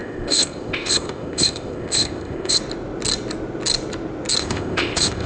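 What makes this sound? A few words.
ratchet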